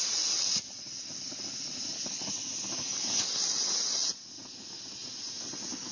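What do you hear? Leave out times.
Steam hissing out of a homemade boiler's spring-loaded pressure relief valve, a check valve from an old air conditioner, as the pressure builds with the steam line closed. It vents in three surges that each cut off sharply as the valve reseats.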